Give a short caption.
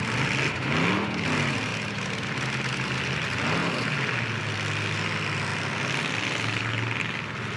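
Several full-size demolition derby cars running together, engines revving up and down over a steady low engine hum as they ram and push each other in mud, with a few sharp crash knocks.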